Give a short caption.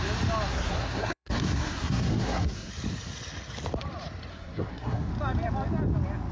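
Ready-mix concrete truck running steadily with its drum turning, as wet concrete slides down the chute into a column footing form.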